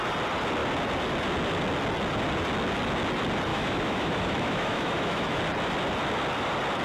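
Loud, steady rushing noise picked up by the on-board camera of an Estes Mammoth model rocket climbing after launch on an F15 motor: the motor's burn and air streaming past the airframe.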